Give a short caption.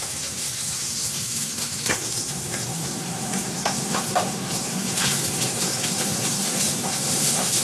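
Garlic sizzling in olive oil in an electric skillet as it fries toward browning, with a metal spatula clicking and scraping against the pan now and then as it is stirred.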